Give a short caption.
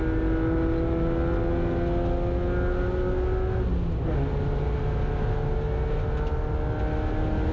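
Mazda Miata race car's four-cylinder engine heard from inside the stripped cabin, accelerating hard with its pitch climbing.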